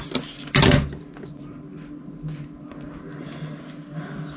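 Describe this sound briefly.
Paracord crafting handling sounds: scissors snipping cord ends and tools knocking on a cutting mat, heard as several separate sharp clicks over a steady low hum.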